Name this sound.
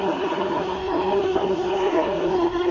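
milling machine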